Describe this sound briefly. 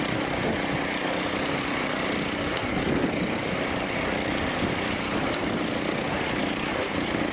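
Small single-cylinder-class garden tractor engines of a John Deere and a Speedex running steadily under load as the two tractors pull against each other.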